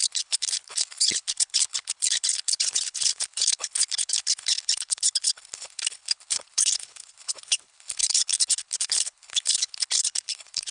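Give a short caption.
Quick, dense small clicks, taps and crinkles as the original iMac keyboard's plastic membrane sheet and metal backplate are handled and fitted back together, with a few brief pauses.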